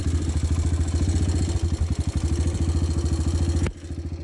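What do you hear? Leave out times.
Trail motorcycle engine running hard.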